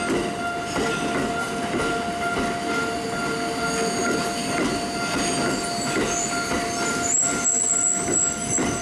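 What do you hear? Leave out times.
A Tokyo Metro Ginza Line 1000-series subway train rolls slowly over a level crossing, its wheels clacking over the rails.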